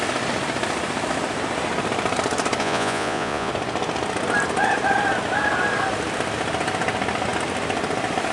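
Fishing boat's engine chugging with a fast, even beat as it runs in through the surf, over the wash of breaking waves. A brief high call comes about halfway through.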